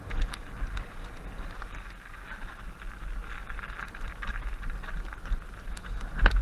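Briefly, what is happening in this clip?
Mountain bike riding down a snowy dirt trail: wind rumbling on the microphone over tyre noise and the rattle of the bike on bumps, with a few sharp knocks.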